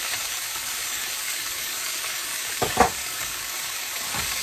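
Diced chicken and onions sizzling steadily in a hot wok while a wooden spatula stirs them, with two sharp knocks of the spatula against the pan about three seconds in.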